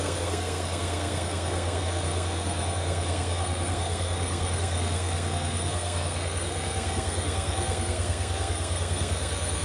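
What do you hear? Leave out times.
Renfe locomotive hauling Talgo coaches slowly into an underground station.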